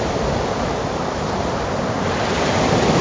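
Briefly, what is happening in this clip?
Ocean surf: waves rushing in and washing back.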